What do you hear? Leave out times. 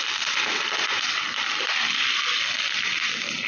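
Water poured into a pan of hot oil and sautéed onions, hissing and crackling loudly.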